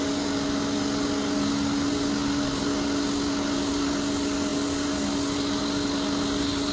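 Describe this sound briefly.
Pressure washer running steadily, its motor holding one constant hum under the hiss of the water jet blasting dirt off concrete paving slabs.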